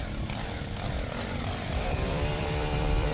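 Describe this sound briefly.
Two-stroke engine of a gas pole hedge trimmer running at high revs while its blades cut through a shrub.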